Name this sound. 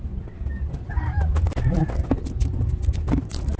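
chicken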